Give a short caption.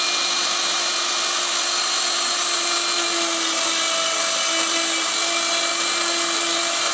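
Spindle of a homemade CNC wood router running at a steady high whine as its bit mills letters into a board, with the hiss of the cut.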